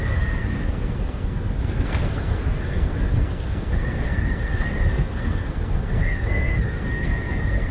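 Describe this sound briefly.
Strong wind buffeting the microphone: a loud, unsteady low rumble.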